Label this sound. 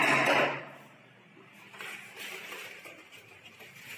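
metal tools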